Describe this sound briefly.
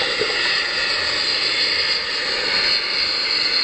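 Steady rushing water noise picked up by a camera underwater in its waterproof housing, with a few dull low thumps.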